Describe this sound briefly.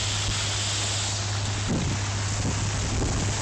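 Slow boat's inboard engine running steadily with a constant low hum, under the rush of water along the hull.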